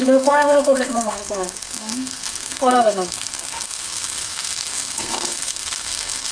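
Egg omelette frying in hot oil in a wok, a steady sizzle and crackle, while a metal spatula works it in the pan. A person's voice cuts in briefly near the start and again about two and a half seconds in, louder than the sizzle.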